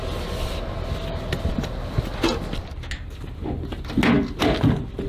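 Hellfire missile being handled onto an MQ-9 Reaper's underwing launcher rail: steady low background noise, then a few sharp clunks about four seconds in, two close together and a smaller one just after.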